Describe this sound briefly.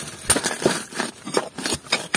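A hand hammer striking ore-bearing rock: irregular sharp metallic clinks, in two busy runs with a pause in between.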